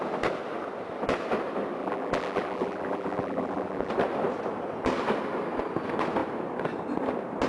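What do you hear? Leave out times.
Many fireworks and firecrackers going off at once: a dense, unbroken crackle with frequent sharp bangs at irregular intervals.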